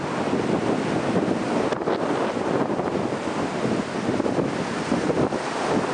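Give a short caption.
Strong wind, over 10 m/s, buffeting the microphone over breaking surf: a loud, steady rush of wind and waves with no pitched sound in it.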